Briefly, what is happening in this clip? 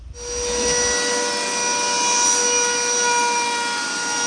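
Router in a router table running with a steady high whine while a chamfer bit shapes the rack's curved wooden edges.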